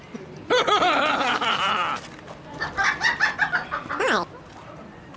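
Chicken calls: one long wavering call about half a second in, then a quick run of short clucking calls that ends in a falling squawk.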